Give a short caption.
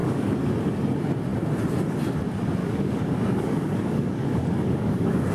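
Freight train of covered hopper wagons rolling past close by: a steady, loud rumble of steel wheels on the rails, with occasional clacks.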